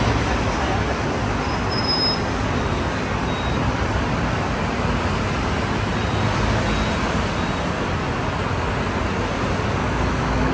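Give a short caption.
Steady hum of city road traffic from the multi-lane avenue below: cars, motorbikes and buses passing in a continuous wash of noise.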